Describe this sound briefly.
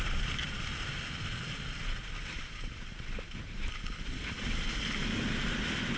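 Wind rushing over an action camera's microphone while skiing, with the hiss of skis sliding over snow swelling and fading through the run.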